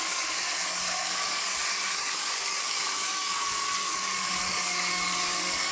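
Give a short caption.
Two-man Sharpex electric chainsaw cutting through a log: a steady motor-and-chain whine with a hissing high end, its pitch wavering slightly under load.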